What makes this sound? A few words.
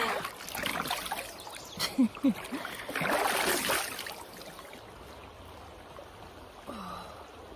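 water splashing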